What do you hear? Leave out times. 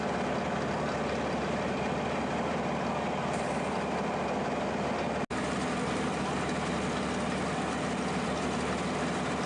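Fire engines running steadily at pumping speed, driving their pumps to throw water streams, with a broad hiss over the engine hum. Three brief dropouts break the sound.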